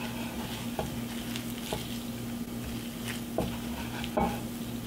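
Hands squeezing and kneading wet spinach and gram-flour dough in a glass bowl: faint squishing with a few soft knocks, the loudest about four and a half seconds in, over a steady low hum.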